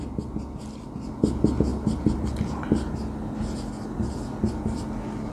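Marker writing on a whiteboard: a run of short, faint strokes and small taps as letters are drawn.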